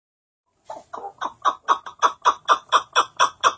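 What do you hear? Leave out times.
White chukar partridge calling in its rapid rally call.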